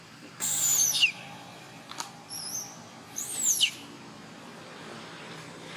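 Two high-pitched animal calls about three seconds apart, each a quick whistle falling steeply in pitch, with a short chirp between them.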